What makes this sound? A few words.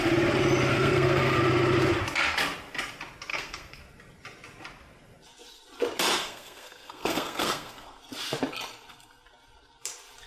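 motorcycle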